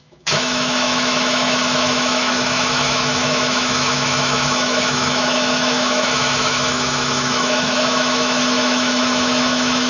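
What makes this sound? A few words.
milling machine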